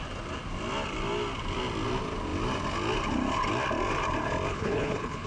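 Enduro dirt bike engine approaching with the throttle rising and falling. It is loudest about three and a half seconds in as it passes close by, then fades away.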